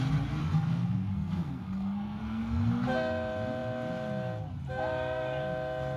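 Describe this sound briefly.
Six-cylinder demolition derby cars' engines revving up and down.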